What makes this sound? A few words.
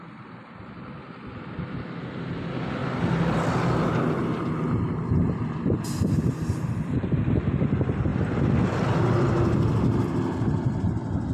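vehicle engine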